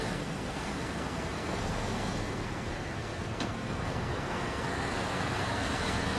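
Diesel engines of military trucks driving past one after another, a steady low engine drone mixed with tyre noise.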